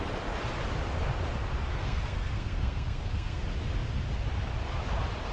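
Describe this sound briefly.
Sea surf washing and breaking over a rock ledge in a steady rush.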